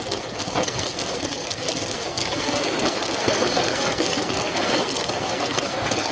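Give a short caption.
Wind rushing and buffeting over a bike-mounted camera's microphone at road-sprint speed, about 50–70 km/h, with a fast mechanical rattle from the road bike's tyres and drivetrain on the tarmac.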